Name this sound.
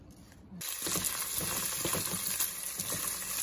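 frying food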